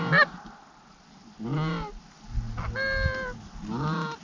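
Goose honks, four of them about a second apart, each breaking from a low note up to a higher one.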